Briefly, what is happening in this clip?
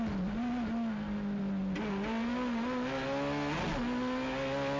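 Race-prepared classic Fiat 500 Maxi's air-cooled two-cylinder engine, heard from inside the cabin, revving hard and falling away again and again as the car accelerates and brakes through the slalom. The engine note is loud and never stops.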